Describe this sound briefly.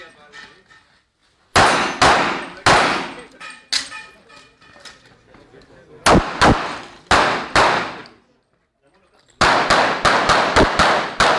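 Pistol shots fired in four strings of rapid fire, each shot with a ringing echo.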